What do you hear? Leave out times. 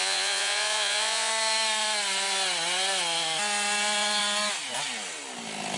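Gasoline chainsaw revving and running at full throttle as it cuts into a large tree trunk, its pitch sagging under load.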